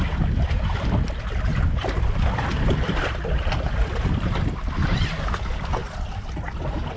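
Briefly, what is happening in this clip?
Wind buffeting the microphone, with the sea washing around a small boat.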